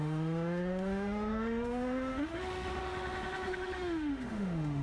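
Yamaha XJ6's inline-four engine under way. Its revs climb steadily, jump sharply about two and a half seconds in and hold high for a second and a half as the rider revs it, then fall away near the end.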